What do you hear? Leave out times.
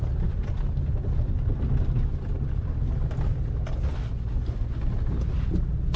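Pickup truck driving slowly on a gravel road, heard from inside the cab: a steady low rumble of engine and tyres with scattered light clicks.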